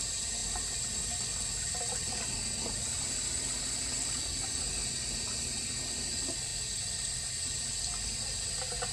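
Sink tap running steadily, the water stream splashing into the basin and into a brass alto saxophone neck held beneath it to rinse out its bore.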